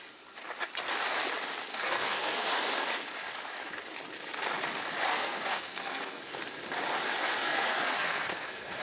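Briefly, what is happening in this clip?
Skis sliding and scraping over groomed snow during a downhill run.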